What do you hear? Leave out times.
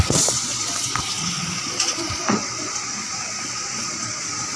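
Chopped onion sizzling in hot oil in a pan as it browns, stirred.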